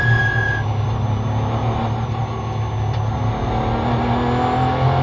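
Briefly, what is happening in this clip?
Porsche 911 GT3's flat-six engine heard from inside the car at racing speed. The revs drop as it slows for a corner.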